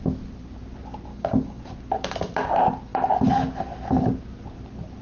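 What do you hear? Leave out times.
Serrated core spoon scraping and cutting around the inside wall of a green pepper, in scratchy strokes with a few sharp knocks. The scraping comes in two runs.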